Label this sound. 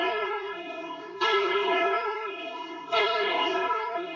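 bell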